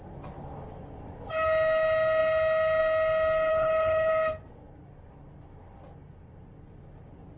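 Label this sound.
train horn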